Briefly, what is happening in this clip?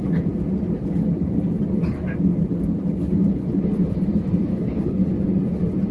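Steady cabin drone of an Airbus A320 taxiing on the ground, heard from a window seat: engine and air-system noise with low rumble, the level holding even.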